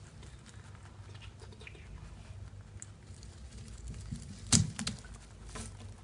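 A lop-eared rabbit chewing leafy greens: faint, quick nibbling and crunching. A sharper knock a little under five seconds in is the loudest sound.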